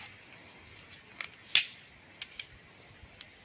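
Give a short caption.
A bamboo stick poking and knocking at grass and ground: light rustling.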